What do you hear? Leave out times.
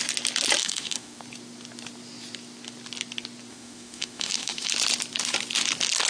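Clear plastic packaging bags crinkling as they are handled and pulled out of a cardboard box, in two spells.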